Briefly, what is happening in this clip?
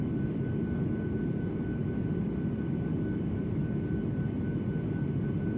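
Steady cabin noise inside a Boeing 737-800 in flight: the low, even drone of its CFM56-7B jet engines and the airflow around the fuselage, with a thin steady whine above it.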